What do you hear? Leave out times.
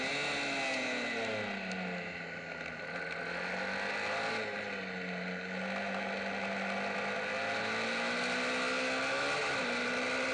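Onboard sound of a Kayo MiniGP race motorcycle's engine revving hard.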